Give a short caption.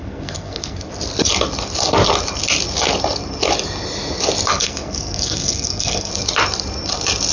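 Clear plastic wrap being torn and peeled off a small cardboard box: irregular crinkling with many sharp crackles.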